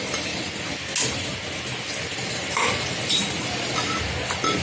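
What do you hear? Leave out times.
Raw chicken pieces being placed by hand into a stainless steel cooking pot, fairly quiet, with two sharp clinks against the metal.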